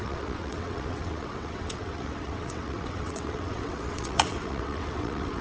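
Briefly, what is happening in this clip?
Steady low background hum with a few light clicks from small plastic parts being handled.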